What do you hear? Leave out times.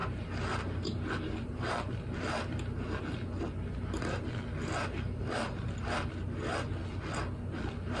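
Mouth chewing crunchy chunks of baked Argo cornstarch.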